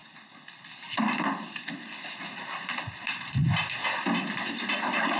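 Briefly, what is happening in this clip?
Small audience applauding.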